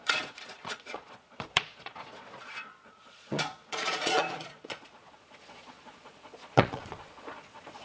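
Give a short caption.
Irregular knocks and clatters of cut wooden rounds being handled and set down.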